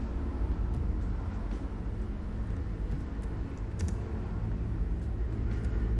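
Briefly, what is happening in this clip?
A steady low mechanical hum and rumble with a faint pitched drone, and a few faint clicks.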